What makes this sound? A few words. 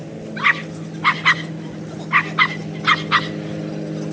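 dog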